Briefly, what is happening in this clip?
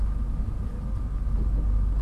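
Steady low rumble of an InterCity 225 passenger coach rolling along the track, heard from inside the carriage, with a few sharp clicks and knocks from the running gear.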